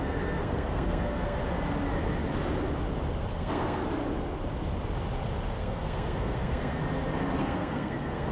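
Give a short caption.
Steady, loud rumble of heavy machinery running.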